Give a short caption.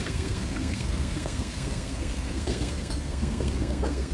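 Seasonings and peppers frying in hot oil in a pot over a wood fire.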